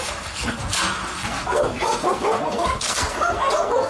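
Dog barking and yipping in short, repeated calls.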